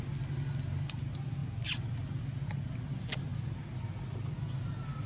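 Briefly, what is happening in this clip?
A motor running steadily with a low, even hum.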